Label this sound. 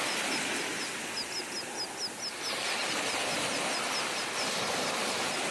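ocean waves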